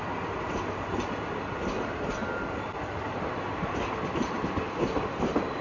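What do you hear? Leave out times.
Indian Railways passenger coaches rolling past at speed.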